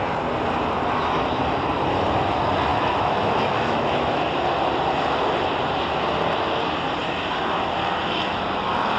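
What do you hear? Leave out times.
A field of Hoosier Stock dirt-track stock cars racing under green, their engines running together in a continuous drone.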